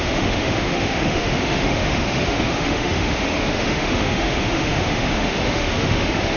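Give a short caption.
Mountain stream and small waterfall.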